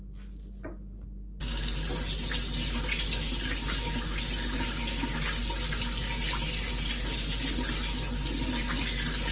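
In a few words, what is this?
water tap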